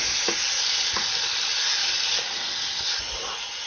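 Chicken pieces sizzling steadily in a somewhat overcrowded frying pan, with a couple of faint ticks in the first second or so.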